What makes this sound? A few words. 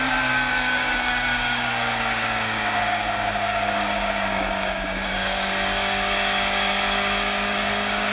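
motorcycle engine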